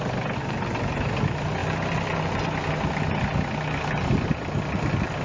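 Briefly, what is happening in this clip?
An engine running steadily at idle.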